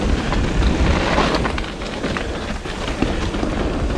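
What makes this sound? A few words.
mountain bike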